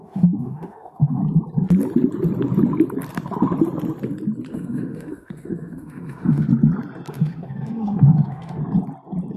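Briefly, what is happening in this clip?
Underwater ambience.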